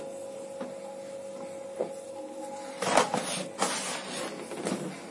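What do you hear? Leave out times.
Hands kneading soft, sticky chapati dough in a plastic basin.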